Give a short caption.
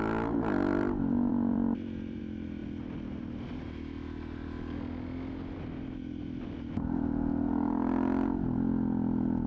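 Suzuki DR-Z400SM's single-cylinder four-stroke engine through a full FMF Powercore 4 exhaust, riding along with the revs rising and falling through gear changes.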